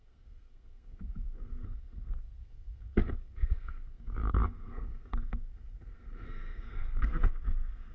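Kayak being paddled: paddle strokes splashing in the water, with several sharp knocks on the hull and a low rumble.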